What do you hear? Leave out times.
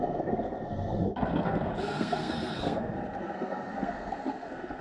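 Scuba breathing heard underwater.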